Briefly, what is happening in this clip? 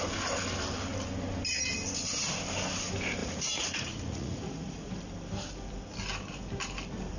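Clinking and knocking of utensils, cups and containers as iced drinks are made.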